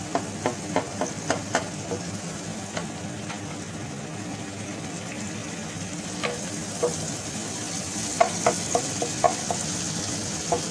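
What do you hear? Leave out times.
Chopped tomato and onion masala sizzling in hot oil in a pan, with a steady hiss.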